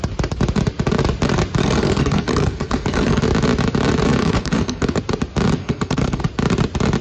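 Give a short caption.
Dense, continuous barrage of firework explosions.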